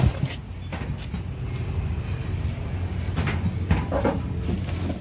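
A few short knocks and clunks of a heavy steel palm-oil screw-press cage being handled and lowered off a pickup truck bed, over a steady low hum.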